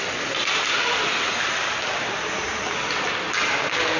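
Ice hockey rink ambience: a steady hum of the arena with skate blades scraping the ice and a few sharp clacks of sticks and puck, about half a second in and again near the end.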